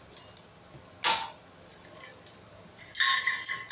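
Light clicks and clinks of bottles and containers being handled, then about three seconds in a louder, longer clatter of utensils on containers with a faint ringing tone.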